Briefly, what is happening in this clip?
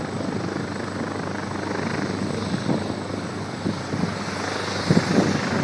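AgustaWestland AW139 twin-turbine helicopter running on the ground, a steady rotor and turbine noise, with children's voices shouting over it.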